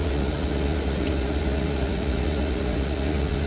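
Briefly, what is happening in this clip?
A steady machine hum with one constant tone over a low rumble, while a stream of water sprays into the tub.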